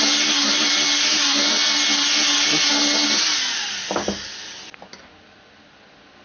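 Angle grinder fitted with a sanding disc sanding a curved wooden workpiece, running steadily with a high hiss. It is switched off and winds down about three seconds in, and a single knock follows as the work is handled.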